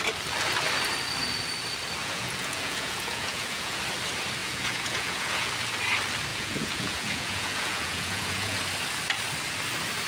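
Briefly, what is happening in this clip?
Heavy typhoon rain pouring down on a paved street, a steady hiss, with a low rumble underneath.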